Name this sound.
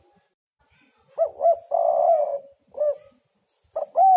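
dove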